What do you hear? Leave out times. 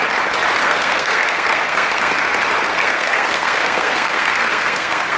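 A small audience applauding steadily.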